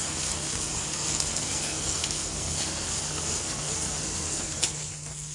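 Steady outdoor ambience: a constant high insect drone over a faint low hum, with a single sharp click about four seconds in, after which the insect sound drops away.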